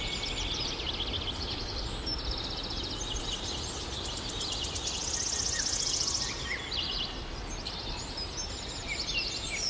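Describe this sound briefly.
A chorus of birds chirping and trilling without a break, many calls overlapping.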